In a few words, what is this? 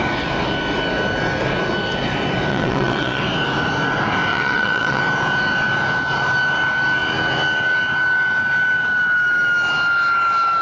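jet engine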